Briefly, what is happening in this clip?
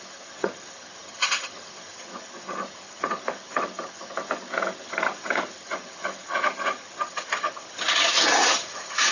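Scattered small clicks, taps and short rustles of hands pressing a self-adhesive chrome-look trim strip onto a truck cab's side panel.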